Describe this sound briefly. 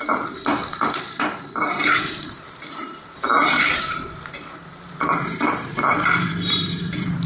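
Sliced onions frying in hot mustard oil in a kadai, a steady sizzle, with a steel ladle scraping and clinking against the pan as they are stirred.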